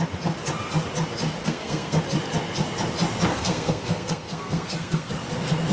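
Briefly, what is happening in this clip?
Narrow-gauge steam tank locomotive working, with rhythmic chuffing and clatter as it moves.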